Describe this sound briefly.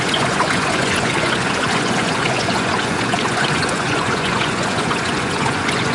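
Running water rushing steadily and evenly, a continuous water noise with no breaks or changes.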